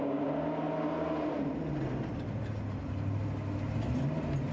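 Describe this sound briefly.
Trophy Truck's V8 engine revving up and down over and over as the truck crawls over boulders.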